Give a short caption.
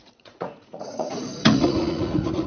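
Scattered clicks, knocks and scraping of tools, screws and fittings on a painted steel conduit box as it is fastened down and fitted out.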